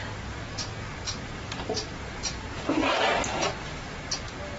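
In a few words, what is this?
ticking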